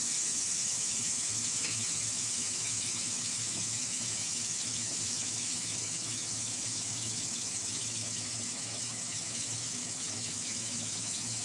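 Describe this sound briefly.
Whole spice-coated fish frying in hot oil in a pan: a loud, steady sizzle.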